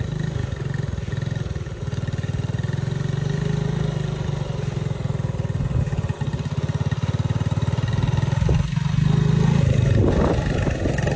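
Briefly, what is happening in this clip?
A 1985 Honda ATC70 three-wheeler's small single-cylinder four-stroke engine running steadily at low throttle as it is ridden.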